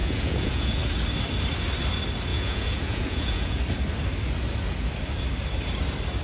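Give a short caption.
Freight cars of a Union Pacific local train rolling past close by: a steady rumble of steel wheels on rail.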